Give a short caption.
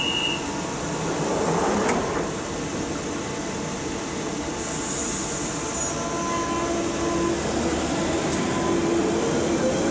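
London Underground Central Line 1992 tube stock trains running through the station, with steady wheel-on-rail noise and the whine of the electric traction motors.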